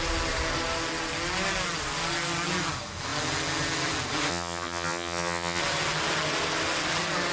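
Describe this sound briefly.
DJI Mavic 3 Cine quadcopter hovering, its propellers making a steady hum of several held tones.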